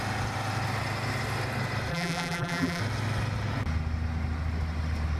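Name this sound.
motor grader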